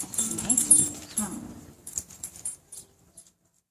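A dog being held and patted makes low, whining groans that bend up and down, with rustling from handling; it fades out a little after three seconds in.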